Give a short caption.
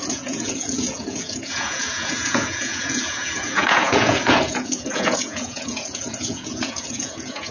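A spoon stirring a thin flour batter in a bowl, the liquid sloshing softly.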